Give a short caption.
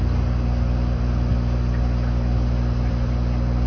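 Aquarium pump and filtration running with a steady low hum, unchanging throughout.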